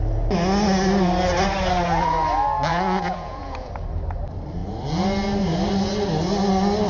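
A high-revving engine is revved hard over and over, its pitch climbing, holding near the top and dropping again several times, with a short dip in the middle.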